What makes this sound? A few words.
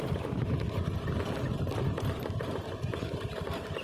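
scooter engine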